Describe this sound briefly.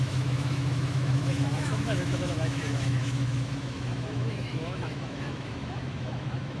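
Steady low engine drone under the distant shouts and chatter of players and onlookers.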